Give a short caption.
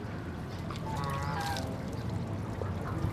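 Water sprinkling from a watering can's rose onto potted plants, a soft steady hiss.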